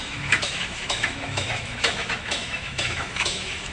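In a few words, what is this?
ticking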